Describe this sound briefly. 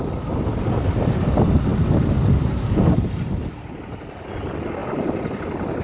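Wind buffeting the microphone in uneven gusts, with a low rumble underneath.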